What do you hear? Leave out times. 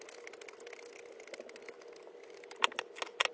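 Metal spoon clinking and scraping against a ceramic bowl of noodles: a few sharp, scattered clinks.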